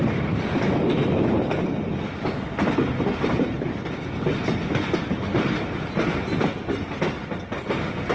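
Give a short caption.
Moving Pakistan Railways passenger train heard from an open coach door or window: a steady rumble of the coaches with frequent clicks of the wheels running over rail joints.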